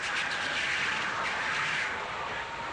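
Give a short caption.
Go-kart's motor running hard lap after lap, heard from a camera mounted on the kart: a steady tone that rises and falls gently with speed through the corners, under a rushing noise that swells at times.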